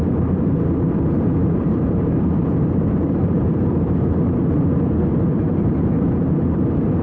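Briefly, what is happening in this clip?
Steady cabin noise of an Airbus A320-216 in flight, heard from a window seat over the wing: the low, even drone of its CFM56-5B engines and the airflow, with a faint steady tone in it.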